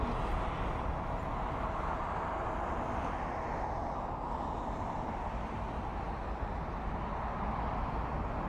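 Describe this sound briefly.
Steady, even roar of an Embraer E175's twin GE CF34-8E turbofan engines running at a distance on the runway, with no clear rise or fall in pitch.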